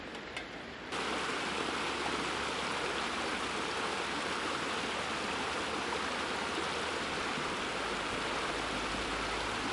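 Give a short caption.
Steady hiss with a few short, sharp clicks as cooking utensils are handled at a small camping grill.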